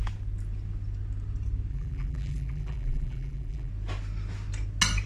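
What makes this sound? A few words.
fork and chewing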